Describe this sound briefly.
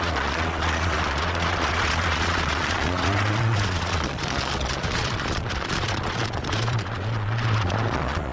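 Yamaha TMAX maxi-scooter's parallel-twin engine running at riding speed under a heavy rush of wind noise on the microphone, its low hum shifting up and down a few times with the throttle.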